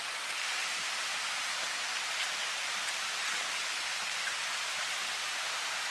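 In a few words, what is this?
waterfall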